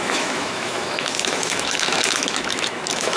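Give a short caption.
Close-miked crunching bites into chocolate-coated wand-shaped sticks, with chewing and the crinkle of a foil wrapper.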